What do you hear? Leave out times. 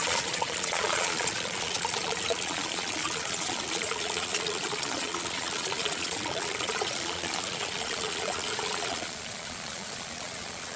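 Shallow stream running over rocks.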